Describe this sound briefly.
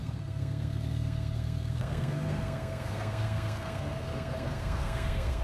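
Suzuki Samurai rock crawlers' engines working at low speed as they climb over granite ledges.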